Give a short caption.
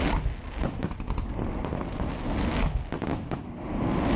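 Aerial firework shells bursting overhead, many sharp bangs in quick, irregular succession over a steady noisy background.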